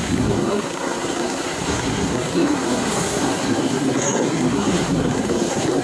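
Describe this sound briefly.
Wind buffeting the microphone: a loud, uneven low rumble that rises and falls throughout.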